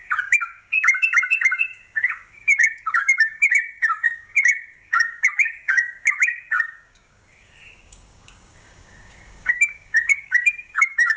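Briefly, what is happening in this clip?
Yellow-vented bulbul (trucuk) singing fast, continuous runs of short chattering notes.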